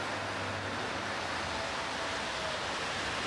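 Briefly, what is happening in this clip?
Steady hiss and rumble of street traffic heard from above, with cars passing on the snowy street.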